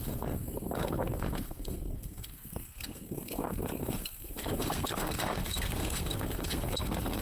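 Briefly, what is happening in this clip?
Mountain bike riding noise on a dirt trail descent: a loud rush of air and tyre noise with the bike clattering over the ground.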